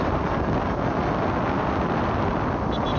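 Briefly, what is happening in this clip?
A steady stream of cars and pickup trucks driving past on a wet road: a continuous rush of engines and tyres on wet pavement, with wind rumbling on the microphone.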